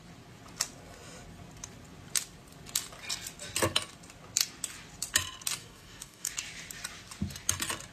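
Thick, hard dark-green shell of a large boiled egg being cracked and picked off by fingers: irregular sharp clicks and small crackles, with louder snaps about four seconds in and near the end.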